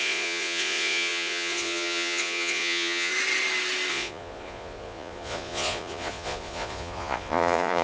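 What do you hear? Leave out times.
Flywheel-driven forge blower whining steadily.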